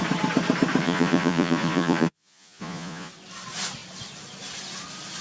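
A small engine running with a rapid, even beat of about ten pulses a second. It cuts off abruptly about two seconds in, leaving faint background sound.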